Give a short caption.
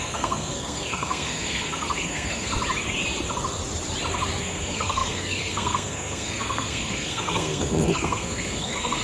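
Forest birds calling and chirping over a steady high-pitched insect drone.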